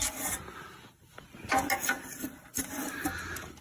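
A hand rummaging and rubbing through a wad of vacuumed dust and lint in a metal garbage can, with a rustling, scraping sound and a few sharp knocks against the can.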